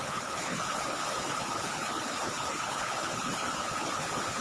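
Steady rush of a flooded river's fast-moving water, an even noise with no breaks.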